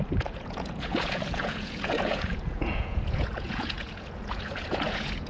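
A hooked fish splashing and thrashing at the surface in shallow water at the shoreline, in several irregular bursts, over a low rumble of wind on the microphone.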